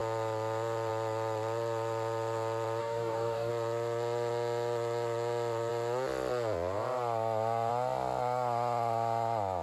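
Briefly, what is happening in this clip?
Vintage 68cc Lombard two-stroke chainsaw running at high throttle while bucking a large log.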